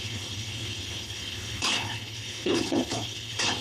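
Shredded cabbage and onion sizzling steadily in a steel kadai, with a spatula knocking and scraping against the pan four times in the second half as the vegetables are stirred.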